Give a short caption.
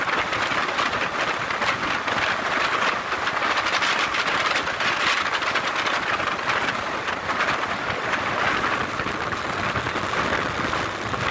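Steady, loud rushing noise of wind and road while riding a bike along a road.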